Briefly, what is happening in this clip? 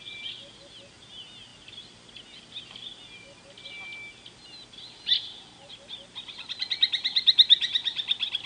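Several wild birds in African bush calling and chirping.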